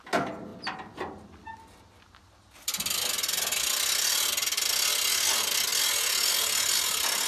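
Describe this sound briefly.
Hand-crank ratchet winch on a branch chipper's conveyor being wound.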